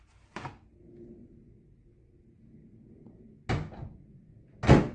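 A light knock, then two heavier thuds about a second apart near the end, the last the loudest.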